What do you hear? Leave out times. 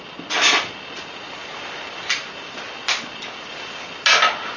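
Black felt-tip marker rubbing across paper in about five short strokes as lettering and a spiky balloon outline are drawn. A couple of faint clicks follow.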